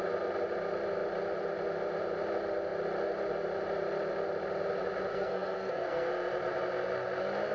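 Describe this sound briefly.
Quadcopter drone's electric motors and propellers whirring steadily, heard close up from the camera mounted on the drone.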